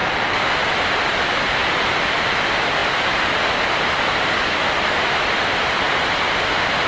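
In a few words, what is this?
static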